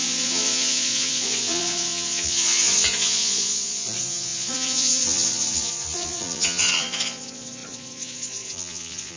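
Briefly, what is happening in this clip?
Butter sizzling as it melts in a hot steel wok, stirred with a metal spatula that scrapes and taps the pan now and then.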